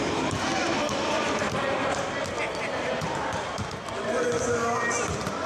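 Several basketballs bouncing on a hardwood court, a scatter of irregular sharp thuds, over background voices in a large hall.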